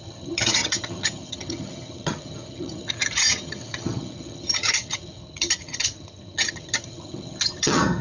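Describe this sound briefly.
Small open-end wrench clicking and scraping against the brass body and gauge fitting of a CO2 regulator while the pressure gauge is worked loose: irregular metallic clinks and taps.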